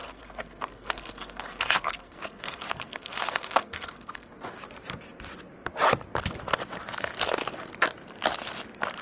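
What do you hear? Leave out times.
Plastic shrink-wrap and a foil card pack from a Topps Triple Threads baseball card box crinkling and being torn open by hand, in irregular crackles with several louder rustles.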